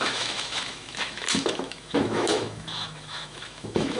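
Leaves and ivy stems rustling as they are handled and trimmed with florist's scissors, with two sharp snips about a second apart near the middle.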